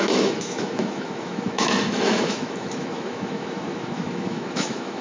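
Tableware clattering as ceramic plates, paper ice cream cups and spoons are handled on a table: a loud cluster of clinks right at the start, another around two seconds in, and a short one near the end.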